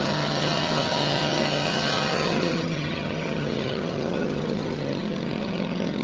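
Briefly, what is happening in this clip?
Square-body Chevrolet pickup's engine working hard under load as it drags a weight-transfer sled.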